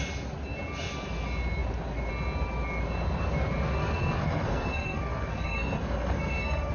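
Truck's reverse warning alarm beeping over and over while the diesel engine runs underneath. The engine grows louder from about a second in as it works to back the container trailer up a slope. A short burst of hiss near the start.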